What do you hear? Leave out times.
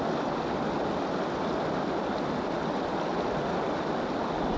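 Steady rush of river water running through the rapids of the Yoshino River.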